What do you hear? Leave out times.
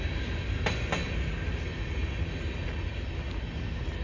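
Freight train of covered hopper cars rolling past at close range.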